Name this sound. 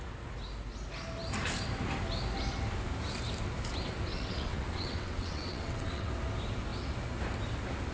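bird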